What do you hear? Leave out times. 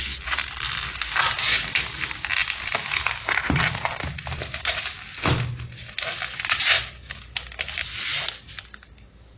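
Plastic wrap crinkling and tearing as a foam food tray is handled.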